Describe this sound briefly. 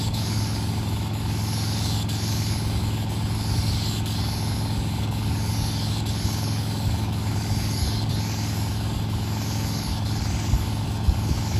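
Asphalt sealcoat spray rig: an engine runs steadily under the hiss of sealer spraying from a hand wand.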